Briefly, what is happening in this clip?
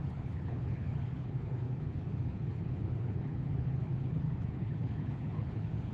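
Steady low rumble of background noise like street traffic.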